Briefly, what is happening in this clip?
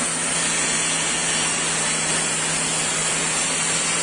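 Angle grinder with a thin cut-off disc cutting through a square steel box tube, running steadily with a high whine.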